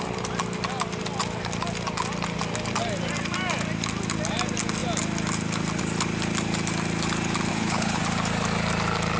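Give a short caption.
Hooves of gaited horses clip-clopping on an asphalt road, a steady run of hoofbeats, with people talking in the background.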